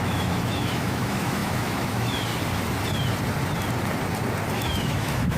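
A bird calling in short, high, falling chirps, repeated at irregular intervals over a faint low background rumble.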